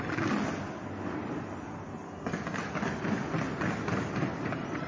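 Fireworks going off in a dense, continuous barrage: a steady rumble of bangs that turns into rapid crackling and popping about two and a half seconds in.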